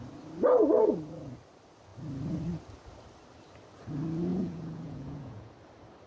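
Beagle barking in three drawn-out calls: a loud one about half a second in that rises and falls, a short lower one, then a longer low call held steady just past the middle.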